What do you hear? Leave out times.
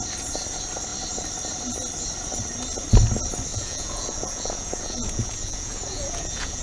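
Crickets chirring steadily.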